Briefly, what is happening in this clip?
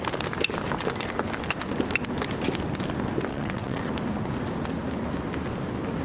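Dozens of ping-pong balls bouncing down stone steps.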